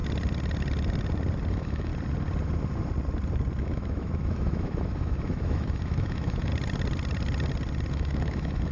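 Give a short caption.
A 1937 Matchless Model X side-valve V-twin motorcycle engine running on the road, its note rising and falling.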